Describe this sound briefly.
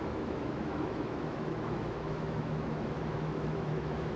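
Box fan running: a steady rush of air with a low hum that wavers slightly in pitch.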